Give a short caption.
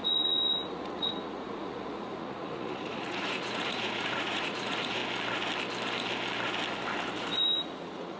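Induction hob beeping as its buttons are pressed.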